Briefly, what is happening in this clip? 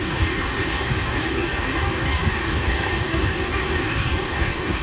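Kia EV6 air-conditioning blower running steadily in the cabin, a continuous low rushing noise.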